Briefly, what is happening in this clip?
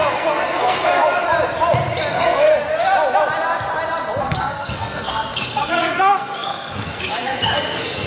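A basketball bouncing and being dribbled on an indoor hardwood court, echoing in a large sports hall, with players' voices calling out over it.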